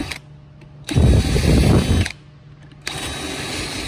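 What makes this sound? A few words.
power drill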